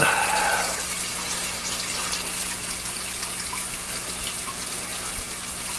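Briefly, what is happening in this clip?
Steady trickle of running water from an aquarium setup.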